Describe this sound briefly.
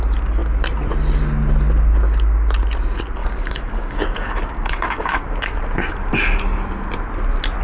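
Close-miked chewing and biting of boiled pork rib meat, with many small wet mouth clicks scattered throughout.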